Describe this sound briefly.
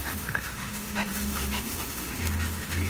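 Two Boston terriers play-fighting, heard faintly: dog panting and scuffling.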